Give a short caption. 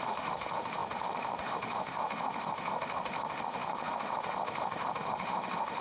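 Mamod SP8 model live-steam stationary engine running steadily on a small regulator opening: a fast, even beat of rapid steam chuffs and mechanical clatter.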